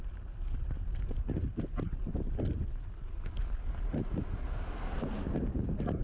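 Wind buffeting the microphone on a moving bicycle: a constant low rumble with irregular louder gusts about every second.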